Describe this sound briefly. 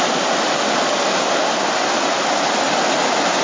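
River water rushing steadily over a shallow stretch of rapids.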